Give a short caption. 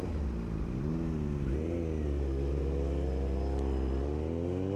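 Kawasaki Z900's inline-four engine and exhaust accelerating hard.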